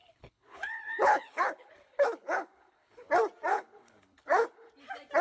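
Dog yelling in excited greeting: a wavering whine, then a rising, howl-like cry, followed by a string of short yelping barks, mostly in pairs, about one pair a second.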